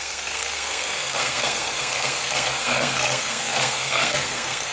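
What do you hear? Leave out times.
Makita JR3000V corded reciprocating saw running and sawing through a wooden board, a steady motor tone with rasping blade noise.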